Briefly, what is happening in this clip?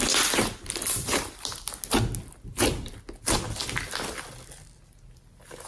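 Pink fluffy slime with foam beads being stretched, folded and squeezed by hand, giving a dense, uneven run of sticky crackles and pops.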